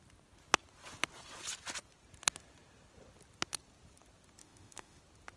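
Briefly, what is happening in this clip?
Campfire crackling.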